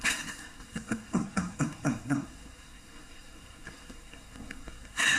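A soundboard clip played with an echo effect: a quick run of short, stuttering, voice-like fragments for about two seconds, then a brief burst near the end.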